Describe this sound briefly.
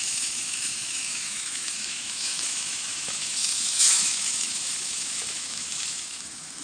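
Lamb cutlets sizzling on a grill over a campfire, a steady hiss with a few sharp clicks.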